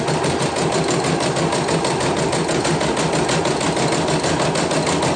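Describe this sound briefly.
CNY computerized embroidery machine stitching a design, its needle running in a fast, even clatter as the hoop moves the fabric.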